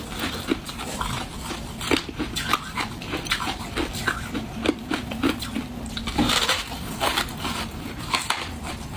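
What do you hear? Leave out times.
Close-miked biting and chewing of a lump of freezer frost: dense, continuous crackling crunches, some bites louder than others.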